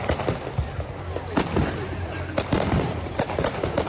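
Fireworks display: aerial shells bursting and launching in a quick, irregular run of sharp bangs and pops, a dozen or more, bunched in clusters.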